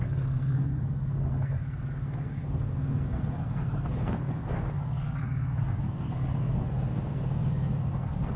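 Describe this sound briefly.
Motorcycle engine running steadily at road speed.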